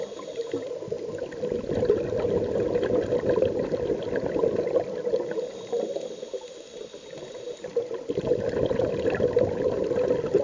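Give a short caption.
Scuba regulator breathing underwater: a short hissing inhale through the regulator.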